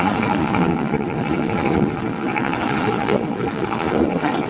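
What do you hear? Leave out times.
Engine of a wooden river motorboat running steadily at cruising speed.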